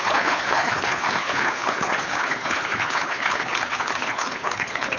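Audience applauding, a dense patter of many hand claps that fades out near the end.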